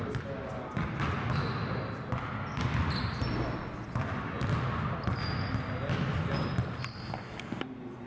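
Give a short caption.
Several basketballs dribbled on a hardwood gym floor, with rapid overlapping bounces and short high sneaker squeaks as players cut between cones.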